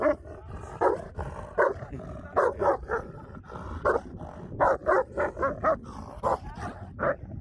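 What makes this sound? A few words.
dog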